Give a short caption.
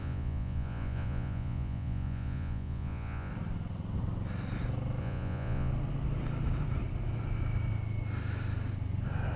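Motorcycle engine running steadily at road speed, a low even drone under rushing wind noise.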